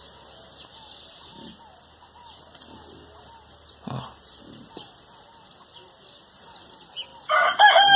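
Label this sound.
rooster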